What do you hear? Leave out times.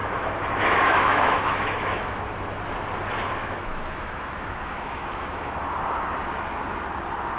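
Steady outdoor background noise.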